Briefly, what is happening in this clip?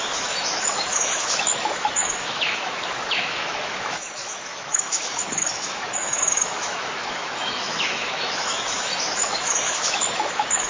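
Looped nature ambience: many small birds chirping and twittering over a steady rush of flowing water.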